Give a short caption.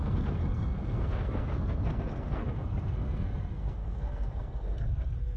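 Electric UTV driving over a rough desert dirt trail.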